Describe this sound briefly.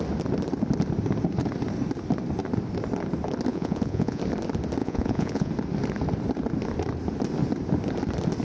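Many fireworks and firecrackers going off at once: a dense, unbroken crackle of countless small pops and bangs.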